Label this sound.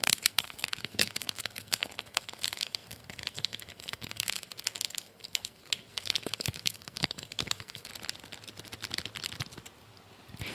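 candy wrapper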